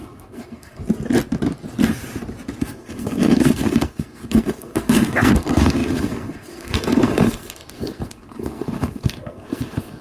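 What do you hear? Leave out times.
Scissors cutting open a cardboard shipping box.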